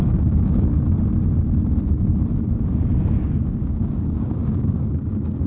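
Steady low rumble of a moving vehicle: engine and road noise, with no distinct events.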